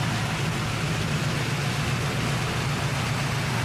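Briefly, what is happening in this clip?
1970 Chevrolet Camaro Z28's V8 engine idling steadily, with a fast, even low pulse.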